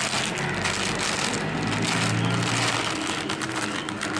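Irregular crackling and crinkling, with a faint low steady hum that stops about three seconds in.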